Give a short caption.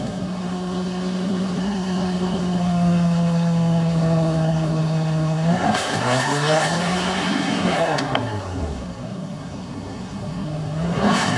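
2007 Toyota Camry SE engine heard through its factory muffler at the tailpipe.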